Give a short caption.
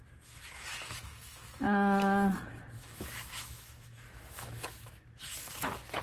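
Pages of a Midori notebook being turned and smoothed by hand, soft paper rustling and brushing.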